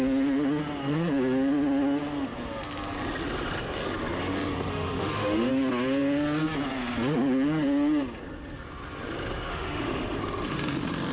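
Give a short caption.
Honda CR250 two-stroke motocross engine revving hard under load, its pitch climbing and dropping over and over with throttle and gear changes.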